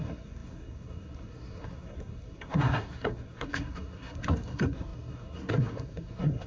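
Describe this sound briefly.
Plastic coolant overflow tank knocking and rubbing against the parts of a Sprinter van's engine bay as it is worked into its mount.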